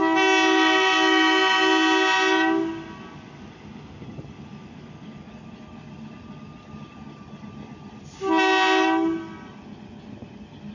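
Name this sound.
locomotive horn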